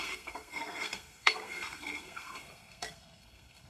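Steel ladle stirring and scraping a thick green chilli masala paste in an aluminium pan, the paste frying until the oil separates. A sharp metal clack about one and a half seconds in, the loudest sound, and a lighter knock about three seconds in; then the scraping stops and only a faint sizzle is left.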